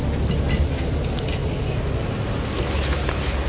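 City transit bus engine running close by: a steady low rumble, with a few faint clicks over it.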